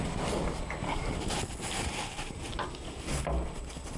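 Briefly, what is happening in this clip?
Rustling and a few light metallic knocks from someone moving about and handling the camera inside the armoured car's turret.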